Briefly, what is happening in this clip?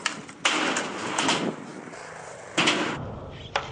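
Skateboard on concrete: the board knocking and clattering down several times and the wheels rolling as the skater pushes off.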